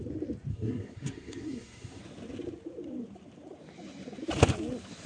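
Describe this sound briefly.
Domestic pigeons cooing: a run of low, wavering coos from the flock.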